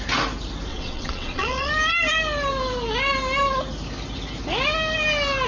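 A cat gives two long, drawn-out meows, each rising and then falling in pitch; the first begins a little over half a second in, and the second follows about a second after it ends.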